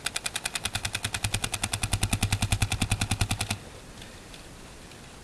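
Planet Eclipse Geo 2.1 paintball marker firing a rapid string of shots, about ten a second for roughly four seconds, then stopping suddenly. A low hum runs under the later shots.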